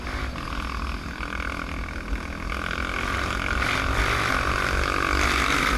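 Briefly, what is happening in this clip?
Dirt bike engine revving up and easing off over and over while riding a rough dirt trail, with wind buffeting a helmet-mounted microphone and scattered knocks and rattles from the bumps.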